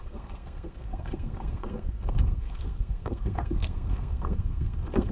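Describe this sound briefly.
A fish trap (bubu) being hauled up out of the water: irregular knocks and splashes over wind rumbling on the microphone.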